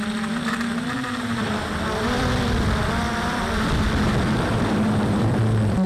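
Quadcopter's electric motors and propellers whirring in flight, the pitch wavering up and down.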